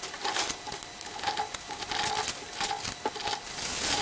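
Light, scattered clicks and ticks of steel studs being handled and threaded by hand into the top of a Weber triple-barrel carburetor body.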